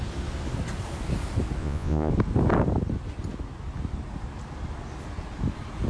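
Wind buffeting a phone's microphone: a steady low rumble, with a brief louder swell of noise between about two and three seconds in.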